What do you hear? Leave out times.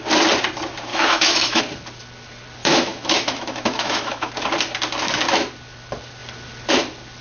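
The plastic casing and keys of an old 1980s word processor crack, click and rattle under the weight of heavy leather boots as it is stood on and crushed. The clatter is dense and irregular.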